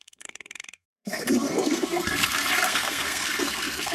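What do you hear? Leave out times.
Toilet flushing.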